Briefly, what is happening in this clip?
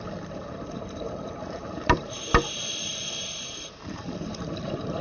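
Scuba diver breathing through a regulator underwater.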